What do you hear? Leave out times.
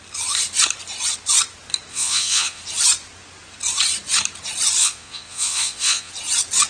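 Quick, short scrubbing strokes on parts of a Beretta 92FS pistol being cleaned, coming in bursts separated by brief pauses.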